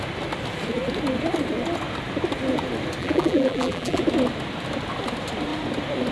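A flock of domestic fighter pigeons cooing, many low warbling coos overlapping one another without a break.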